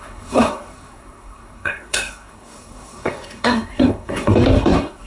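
Wooden spatula knocking and scraping against a frying pan and a plate as cooked shrimp is dished out: a string of short separate knocks that come thicker towards the end.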